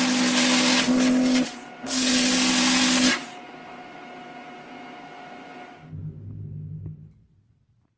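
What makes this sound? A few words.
plasma cutter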